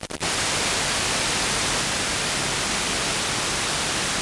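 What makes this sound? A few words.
radio static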